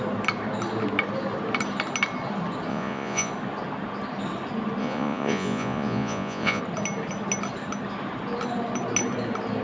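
Glass stirring rod clinking lightly and irregularly against the inside of a small glass beaker while potassium permanganate crystals are stirred into water to dissolve them.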